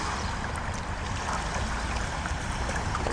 Crete, sea at the road
Galatas, Greece, 28 April 2019, 14:30